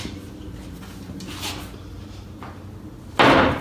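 A pool cue striking the cue ball with a light click just after the start, then about three and a half seconds in a single loud, sharp knock that rings briefly.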